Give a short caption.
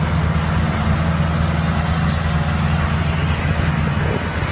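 Several diesel farm tractors running together under load as they pull a loaded sugarcane trolley.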